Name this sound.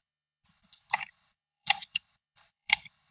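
clicking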